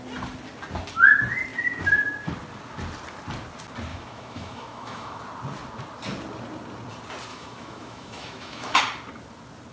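A brief high whistling tone about half a second in: it rises, holds for about a second, then drops a little before stopping. Faint knocks run under it, and a short hiss comes near the end.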